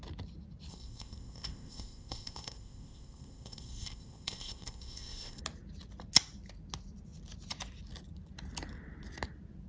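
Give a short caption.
Plastic protective film being peeled and worked off an AirPods Pro charging case: soft crinkling and rustling with scattered small clicks and taps.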